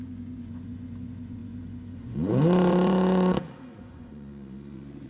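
Audi R8's V10 engine idling, then revved sharply about two seconds in, held at high revs for about a second, and let fall back to idle.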